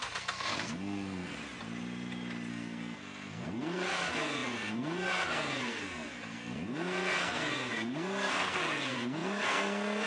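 Nissan GT-R R35 50th Anniversary's 3.8-litre twin-turbo V6 heard at its exhaust. It starts up with a brief flare, settles to idle, and then from about three and a half seconds in is revved several times, each rev climbing and dropping back.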